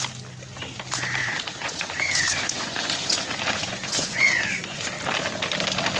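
A bird calling outdoors: three short chirps, each falling in pitch, a second or two apart. Light clicking and rustling underneath.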